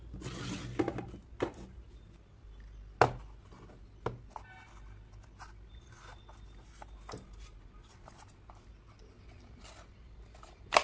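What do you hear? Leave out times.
Small clicks and taps of miniature wooden dollhouse furniture being handled, its tiny drawers and doors worked by hand.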